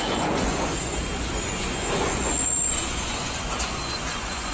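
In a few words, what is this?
road traffic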